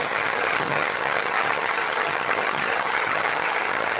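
Large audience applauding, a dense, continuous clapping that holds steady throughout.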